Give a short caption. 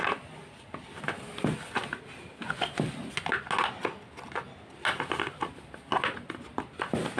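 Irregular clicks, knocks and plastic rattling as a vacuum cleaner motor and its plastic cover are handled and fitted together.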